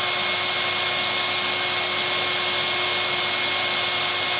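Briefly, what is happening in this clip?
Vacuum cleaner running steadily: a constant motor whine over a rush of air drawn in through the hose.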